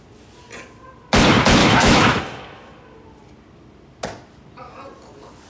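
Three gunshots fired in quick succession, about a third of a second apart, loud with a short ringing tail. About two seconds later comes a single, much quieter sharp crack.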